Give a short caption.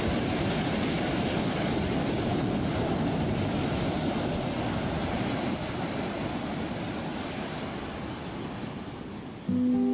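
Sea surf washing onto a beach, a steady rushing noise that slowly fades out.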